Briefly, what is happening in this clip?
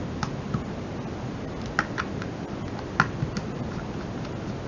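Irregular small clicks and taps of a small screwdriver working against the plastic housing and parts inside an opened Bluetooth speaker, a few at a time.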